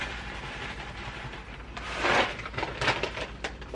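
A plastic food bag crinkling and rustling as it is handled and opened, with a louder rustle about two seconds in and a few light clicks and knocks.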